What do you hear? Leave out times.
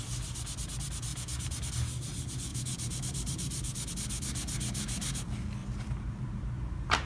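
A soft 6B graphite pencil shading on paper: a continuous fast, scratchy rubbing of many quick strokes, with three sharp clicks.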